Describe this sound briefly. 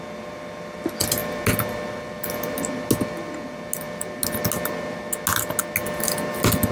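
Computer keyboard typing.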